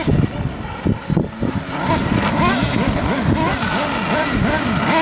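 Radio-controlled model cars racing, their small motors revving up and down over and over as the throttle is opened and closed; several cars are heard at once, with a rising whine near the end.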